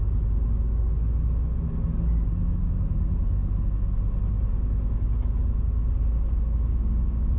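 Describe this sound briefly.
Scania N230UD double-decker bus under way, heard from the upper deck.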